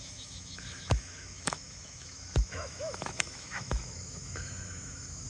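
Field insects chirping in a steady high-pitched chorus, with a handful of sharp clicks or knocks, the loudest about one and two and a half seconds in.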